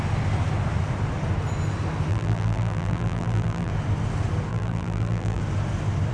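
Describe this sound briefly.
Steady rumble of motor traffic and engines, with a low engine hum underneath that holds throughout.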